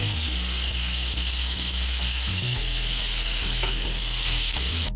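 Chopped onions and tomatoes sizzling in hot oil in a pan while a wooden spatula stirs them. The sizzle cuts off suddenly near the end.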